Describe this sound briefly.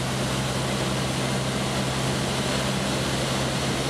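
Cessna 152's four-cylinder Lycoming engine and propeller droning steadily inside the cabin on approach to land.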